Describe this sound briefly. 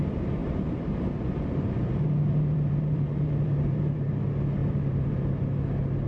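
Subaru WRX STI's turbocharged 2.5-litre flat-four, on a loud aftermarket exhaust, heard from inside the cabin while cruising at highway speed: a steady low drone over tyre and road noise.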